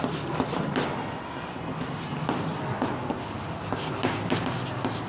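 Chalk writing on a chalkboard: faint, irregular taps and short scratches as letters and numbers are chalked on the board.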